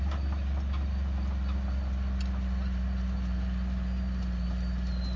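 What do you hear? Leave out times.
Komatsu crawler bulldozer's diesel engine running steadily as the machine moves across sand, with the mini excavator's engine running behind it.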